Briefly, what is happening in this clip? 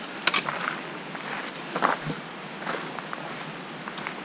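A hiker's footsteps on a dirt forest trail: faint, irregular crunches and scuffs at about walking pace.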